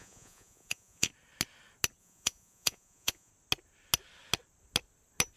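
A hammer striking in a steady, even rhythm, about two and a half blows a second, several of them leaving a short high metallic ring.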